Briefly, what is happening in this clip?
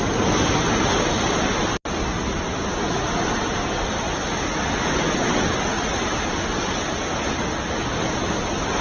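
Ocean waves: a steady wash of water noise that swells and eases slowly.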